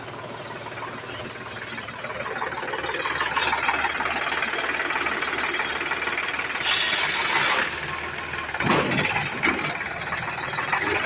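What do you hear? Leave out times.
Sonalika DI 745 III tractor's diesel engine running.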